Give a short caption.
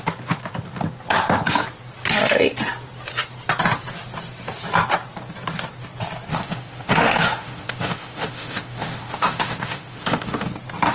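Thin wooden kit pieces for a small dresser being slotted and pressed together by hand: irregular clicks, taps and clatter.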